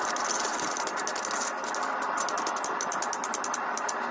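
Steel wire brush scrubbing a hot forged round steel bar on the anvil face: a harsh scratching made of rapid back-and-forth strokes, cleaning the scale off the metal. It cuts off suddenly near the end.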